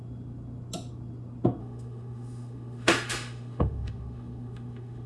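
A whisk and utensils clinking and knocking against a stainless steel mixing bowl: a few scattered sharp clicks, a quick double clatter about three seconds in, and a duller knock just after, over a steady low hum.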